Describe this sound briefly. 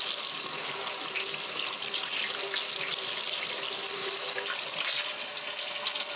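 Tap water running into a stainless steel sink to rinse the marking ink off a freshly laser-etched stainless part.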